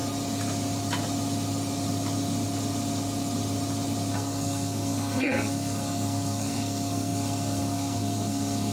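Steady low hum of shop machinery, with a few light clicks as small parts are handled on a steel workbench and one brief pitched sound about halfway through.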